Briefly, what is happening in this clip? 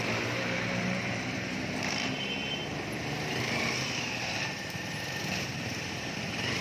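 Motorcycle engine running steadily while riding, with road and traffic noise around it.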